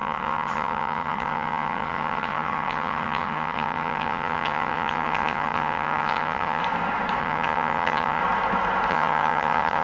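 00 gauge model diesel multiple unit running along the track: a steady mechanical hum with light clicking from its wheels over the rail joints, getting slightly louder as it nears.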